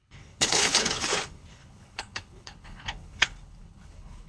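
Handling and clinking of a 17 mm ring wrench being set on an engine oil pan's drain plug: a loud rustling burst about a second long, then a handful of short sharp clicks spaced out over the next few seconds.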